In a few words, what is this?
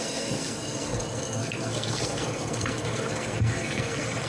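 water tap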